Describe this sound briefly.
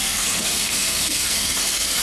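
Kitchen tap running into a sink.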